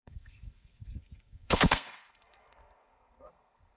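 Pistol fired in a rapid string of about four shots within half a second, about two seconds in, followed by an echo trailing off.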